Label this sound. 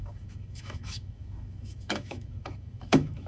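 pipe cleaner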